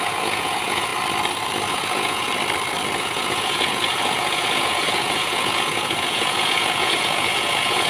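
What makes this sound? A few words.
belt sander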